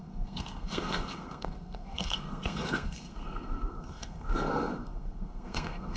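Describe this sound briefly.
Carving knife slicing into a hand-held wooden figure in a run of short, irregular cutting strokes.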